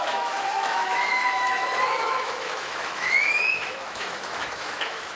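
Crowd applauding in the hall, with voices calling out over the clapping, for the winner's raised hand. The applause cuts off abruptly near the end.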